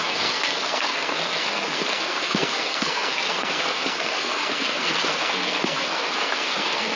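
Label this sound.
stream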